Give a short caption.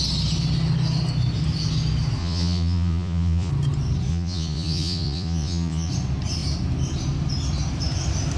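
A steady low rumble, with small birds chirping in short bursts over it.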